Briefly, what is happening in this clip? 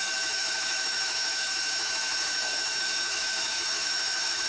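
Electric stand mixer running steadily as it mixes whole wheat bread dough. Its motor gives a constant whine of a few fixed pitches over a steady hiss, unchanging throughout.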